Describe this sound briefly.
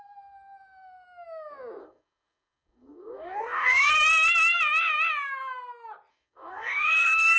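A person's voice mimicking cats caterwauling in a quarrel: four long drawn-out yowls, the first quieter and lower, the other three loud, each swelling up and dropping in pitch as it ends.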